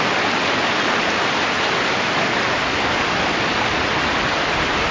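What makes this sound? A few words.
stream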